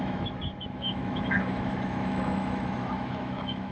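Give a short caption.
Engine of a motor launch running steadily at cruising speed, a constant low hum over the rush of water and wind.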